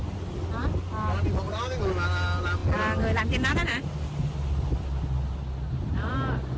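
A boat's motor running steadily under way, a low hum that shifts slightly in pitch about halfway through, with wind buffeting the microphone.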